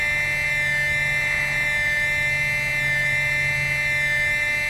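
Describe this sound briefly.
Steady electrical hum and buzz, several unchanging tones held together.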